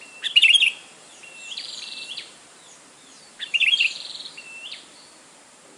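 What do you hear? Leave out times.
Sooty-headed bulbuls calling: short bright chirping notes repeat throughout.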